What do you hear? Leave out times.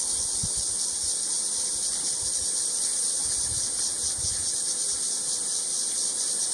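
A steady, high-pitched drone of calling insects with a fast pulsing texture, unbroken throughout.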